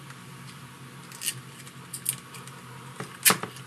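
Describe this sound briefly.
Small clicks and light rattles of hands fitting zip ties and handling parts on a drone frame.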